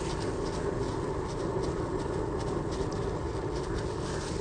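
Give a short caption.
Beef cutlets deep-frying in hot oil, a steady sizzle with fine crackling throughout and a low steady rushing underneath.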